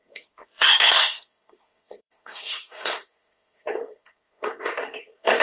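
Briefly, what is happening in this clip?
Metal drill parts being handled and set against each other: a series of separate clicks, knocks and light rattles, from a small electric drill motor, its bearing and metal bracket and the aluminium gear housing.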